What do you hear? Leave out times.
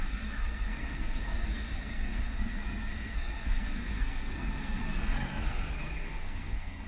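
Motorcycle engine running at low road speed, with a low wind rumble on the on-bike camera's microphone. A higher whine comes and goes several times.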